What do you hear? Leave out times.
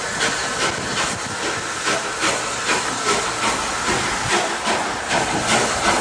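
Bulleid West Country Light Pacific steam locomotive passing close at walking pace, with a loud steam hiss from its cylinder drain cocks.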